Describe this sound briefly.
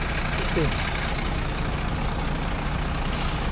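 Coach bus engine idling close by: a steady low rumble.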